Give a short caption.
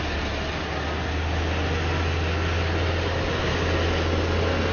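Tanks and other tracked armoured vehicles running on the track, heard as a steady deep engine drone.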